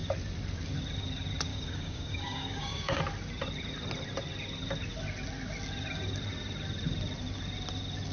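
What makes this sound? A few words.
frying fish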